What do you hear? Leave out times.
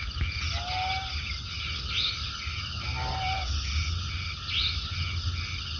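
Forest ambience of frogs and insects calling steadily in fast pulsing trills.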